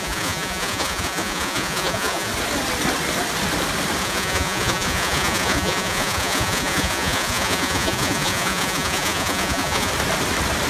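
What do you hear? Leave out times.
Heavy hailstorm: golf-ball-size hailstones hitting pavement, lawn and parked cars in a dense, continuous clatter of countless impacts, growing slowly louder.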